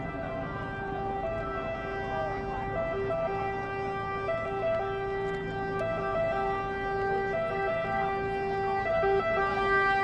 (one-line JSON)
{"title": "Via S.Giovanni in Laterano", "date": "2011-10-15 16:05:00", "latitude": "41.89", "longitude": "12.50", "altitude": "55", "timezone": "Europe/Rome"}